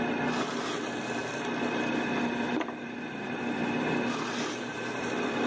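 Bench drill press motor running steadily while its bit bores through a hand-held turned wooden dove-call body, drilling the top hole through to meet the lower bore. The cutting noise swells twice as the bit bites into the wood.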